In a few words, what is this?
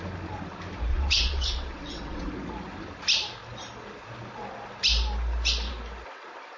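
ultramarine grosbeak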